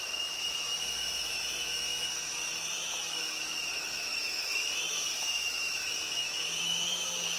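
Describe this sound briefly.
Sky Rover Vigilante toy RC helicopter in flight: the electric motor and rotors make a steady high-pitched whine that wavers slightly in pitch as the throttle and manoeuvres change.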